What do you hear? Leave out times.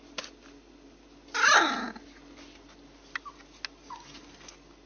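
Four-week-old whippet puppy giving three short barks.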